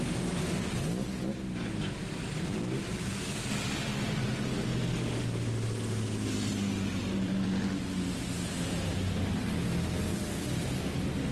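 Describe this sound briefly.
Classic sports cars drive past one after another with their engines running. The engine pitch rises and falls as each car revs and goes by, over a steady rumble of traffic.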